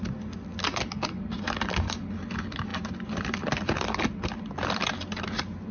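Paper crinkling and baseball cards being handled, a quick string of light clicks and rustles that thins out near the end.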